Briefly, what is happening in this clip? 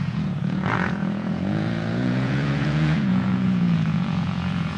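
Motocross dirt bike engine revving hard, its pitch climbing and dropping over and over as the rider works the throttle and shifts around the track. A few sharp knocks cut through now and then.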